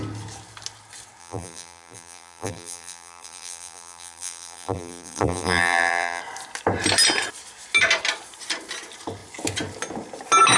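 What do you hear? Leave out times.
Intermittent metal clinks and scrapes as a brass fitting is handled and turned onto a copper oil line.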